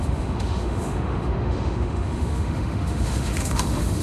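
Water sloshing and trickling as koi fry are let out of a bag into shallow lake water, over a steady low rumble, with a few small splashes about three to four seconds in.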